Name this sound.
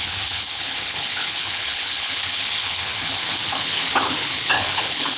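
frying food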